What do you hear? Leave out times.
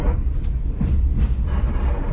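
Steady low rumble of a V/Line passenger train running along the track, heard from inside the carriage.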